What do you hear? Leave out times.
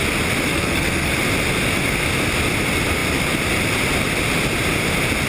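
Helicopter in flight, heard as a steady, loud rush of engine and wind noise on the camera's microphone.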